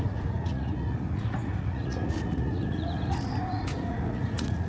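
Chickens clucking in the background, with a few sharp knocks from work on the wooden stud frame, over a steady low hum.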